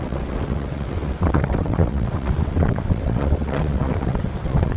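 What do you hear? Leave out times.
Strong, gusty wind from Hurricane Florence buffeting the microphone: a constant low rumble with irregular louder gusts.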